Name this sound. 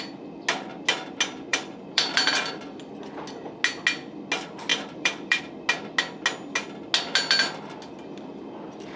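hammer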